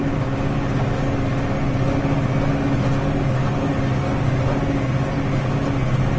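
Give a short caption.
Massey Ferguson tractor engine running steadily under load, heard from inside the cab, as it tows a forage wagon picking up cut grass for silage.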